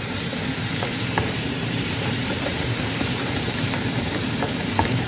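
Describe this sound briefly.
Oil and chicken breast pieces sizzling in a nonstick pan while being stirred with a wooden spatula, with a few faint taps. A steady low hum runs underneath.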